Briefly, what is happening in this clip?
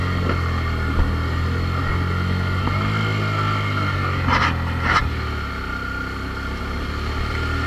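Motorcycle engine running at low speed while fording a shallow stream.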